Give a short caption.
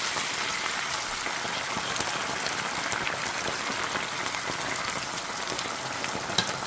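Kidneys, onion and garlic sizzling in hot oil in a pan.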